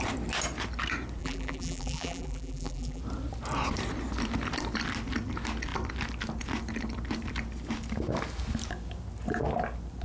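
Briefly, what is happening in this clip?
Close-miked mouth sounds of eating whipped cream and Nutella off a spoon, with sharp wet clicks.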